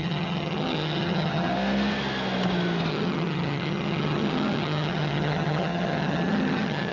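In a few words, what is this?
scooter engine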